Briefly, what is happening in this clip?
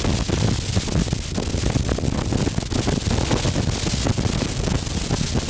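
Wind rushing over the microphone of a helmet camera on a moving motorcycle, with a crackling texture and the bike's engine buried underneath.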